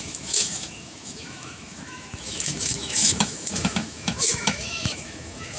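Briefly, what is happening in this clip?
Crisp snaps and cuts of fresh vegetables being cut by hand with a small knife: a handful of sharp clicks.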